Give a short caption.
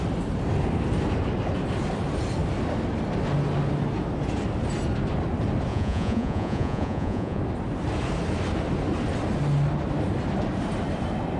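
Empty grain hopper wagons of a broad-gauge freight train rolling past at close range: a steady, loud rumble of steel wheels on rail, with repeated clacks as the wheels cross the rail joints.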